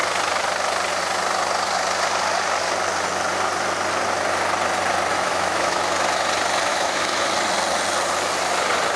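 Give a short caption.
Planalto P 180 MST mobile wood chipper running steadily under load while chipping logs: a constant engine hum under a dense, even rush of noise, with no let-up.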